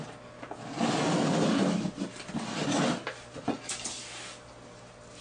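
Cup-ramen containers being slid and set down on a tabletop while being shuffled: a rubbing scrape of about a second, then a couple of sharp knocks as cups are put down.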